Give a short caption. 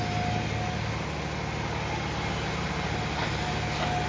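Kobelco Yutani SK045 hydraulic excavator's diesel engine running steadily under work, with scattered knocks and clatter as the bucket digs and scrapes through ground, stumps and roots.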